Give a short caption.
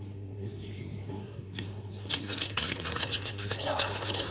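A steel spoon in a small stainless steel bowl, mixing face pack powder.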